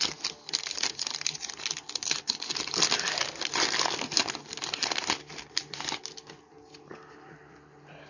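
Foil wrapper of a Chronicles basketball card hanger pack crinkling by hand as it is opened. It is a dense run of crackling that dies down about six and a half seconds in, leaving only faint handling of the cards.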